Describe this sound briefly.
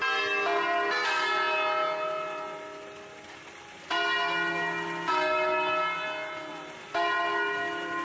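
A concerto of five church bells in E-flat, rung by hand in the traditional scales.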